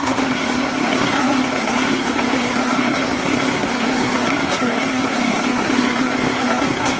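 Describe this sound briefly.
Two-stroke outboard motor idling steadily on a stand.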